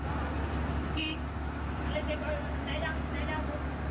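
Steady low rumble of vehicle engines and road noise, with people talking in between.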